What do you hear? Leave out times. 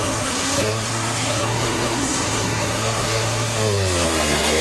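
John Deere farm tractor's diesel engine working hard under load, pulling a weight-transfer sled in a tractor pull. The note holds steady.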